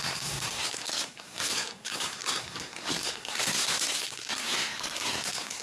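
Clear plastic protective bag crinkling and rustling in irregular bursts as a laptop is slid out of it.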